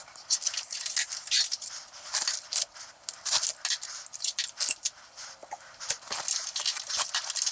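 Plastic sheeting crinkling irregularly under gloved hands, with short sharp crackles.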